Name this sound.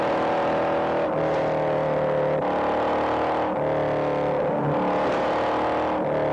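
car engine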